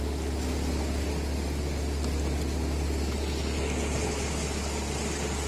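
Motorboat engine running at a steady drone as the boat cruises, with an even hiss of moving water.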